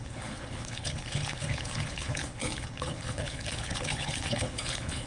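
Wire whisk beating a thick batter of egg and shredded mozzarella in a glass bowl, its wires scraping and clicking against the glass in quick, repeated small strokes.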